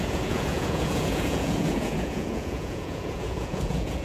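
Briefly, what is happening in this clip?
A train rolling past, its wheels clicking steadily over the rail joints with a heavy low rumble, the sound holding at an even level throughout.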